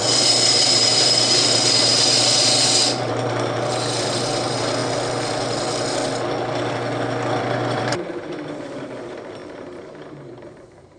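Rim lathe running with a steady hum while its tool bit takes a light final cut in the spinning wooden banjo rim, a loud hissing scrape in two passes. The motor is switched off about eight seconds in and spins down, and a few light clicks follow near the end.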